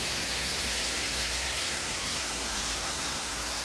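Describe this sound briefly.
Steady rushing of water from an artificial waterfall, many thin streams falling down a rock wall into a pond.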